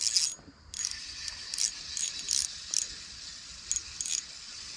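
Fishing reel cranking in a hooked fish: irregular bursts of ratchety clicking and whirring from the reel.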